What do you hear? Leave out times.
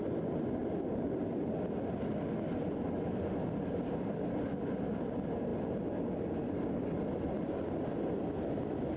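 Passenger train running along the track, heard from an open carriage window: a steady rumble of wheels on rail mixed with rushing air.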